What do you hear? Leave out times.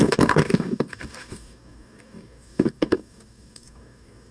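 Folded paper slips rustling and crackling as a hand stirs them in a bowl and picks one out.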